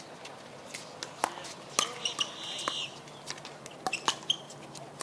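Pickleball paddles striking a plastic ball and the ball bouncing on the hard court: scattered sharp pops and clicks, with faint voices in the background.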